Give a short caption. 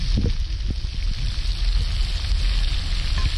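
Mantis shrimp deep-frying in hot oil, a steady, dense sizzle.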